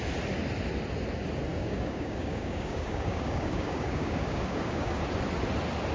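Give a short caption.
Sea surf breaking and washing up a sandy beach: a steady rushing wash of waves.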